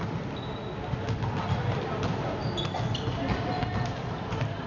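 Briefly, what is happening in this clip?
Indoor volleyball play on a wooden court: the ball is struck and hits the floor in sharp smacks, and sneakers squeak briefly.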